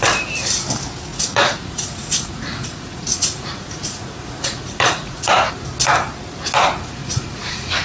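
Metal spoon stirring a thin cream sauce in a glass baking dish, scraping and tapping against the glass in a string of short, irregular strokes, a little over one a second.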